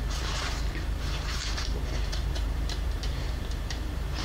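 Pages of a small paperback booklet being leafed through by hand: a series of faint, short paper flicks and rustles.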